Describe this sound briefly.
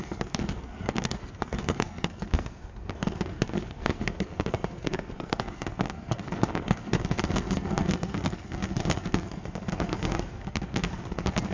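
Aerial fireworks display: shells bursting in rapid succession, a continuous run of bangs and crackles over a low rumble.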